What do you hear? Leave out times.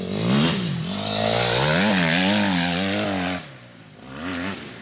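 250cc motocross dirt bike engine revving hard in repeated surges, its pitch rising and falling over and over as the throttle is opened and closed, with short drops where the engine falls back.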